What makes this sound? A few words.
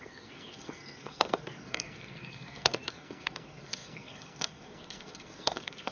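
pipe fitting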